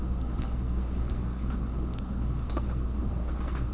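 Computer mouse clicking, about eight sharp clicks at irregular intervals, over a faint steady low hum.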